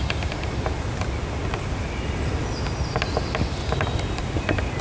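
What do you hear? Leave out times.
Dry leaf litter crackling in scattered sharp ticks under wild turkeys walking and foraging.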